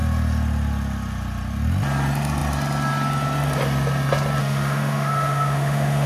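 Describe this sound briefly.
Kubota BX23S compact tractor's three-cylinder diesel engine running as the front loader lifts a boat on its forks.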